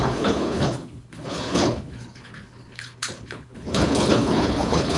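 Motorized Gauge 1 model diesel locomotive running along the track. It goes quiet about a second in, a few sharp clicks follow, and it runs again from about four seconds in.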